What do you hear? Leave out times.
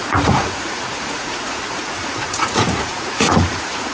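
Chef's knife chopping fresh parsley on a wooden cutting board.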